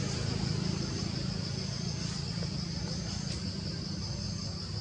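Steady high-pitched drone of a forest insect chorus (cicadas or crickets), over a low steady rumble.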